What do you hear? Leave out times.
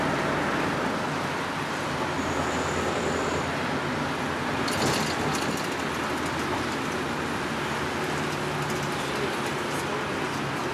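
Steady engine and road noise heard from the open rear bench of a moving songthaew, a pickup-truck shared taxi, with motorbike traffic running close behind.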